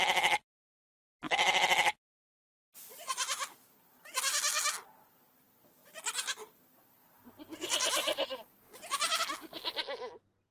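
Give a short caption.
Domestic goats bleating many times over.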